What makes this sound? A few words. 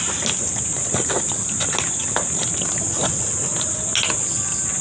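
rooster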